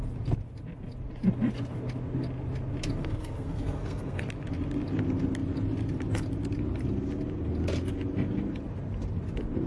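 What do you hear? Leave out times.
Car driving on the road, heard from inside the cabin: a steady low rumble of road and engine noise.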